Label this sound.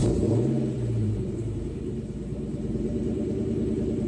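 car engine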